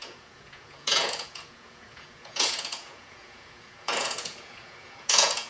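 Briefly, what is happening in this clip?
Ratchet with a 13/16 socket working a spark plug rethreading tap into a stripped spark plug hole of a push mower engine, cutting new threads.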